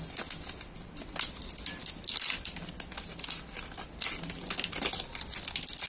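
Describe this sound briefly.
Plastic chocolate-bar wrapper crinkling in the hands.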